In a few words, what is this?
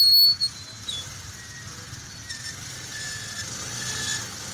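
tricycle engine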